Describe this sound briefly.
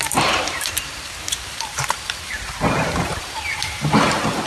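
Wet forest ambience: scattered drips and clicks and bursts of rustling leaves over a low rumble, with a few short high calls that slide down in pitch.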